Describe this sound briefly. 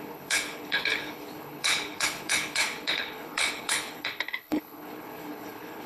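Hand hammer striking a steel scroll on the anvil, shaping the curl.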